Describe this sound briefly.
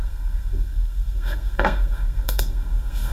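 A few soft computer mouse clicks.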